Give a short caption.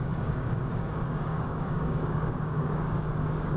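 Abarth 595 Competizione's 1.4-litre turbocharged four-cylinder engine pulling at high speed, heard from inside the cabin over heavy wind and road noise.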